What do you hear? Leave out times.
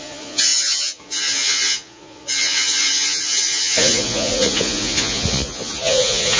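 Hot forged steel blade hissing and sizzling as it is quenched in the trough, with loud bursts of hiss.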